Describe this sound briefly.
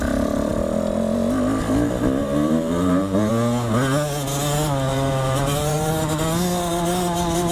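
Two-stroke dirt bike engine being ridden.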